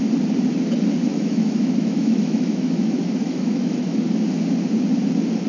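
Steady low hum of background noise with no distinct events.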